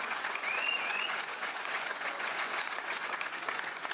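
Crowd applauding steadily, with a couple of short high gliding whistles in the first half.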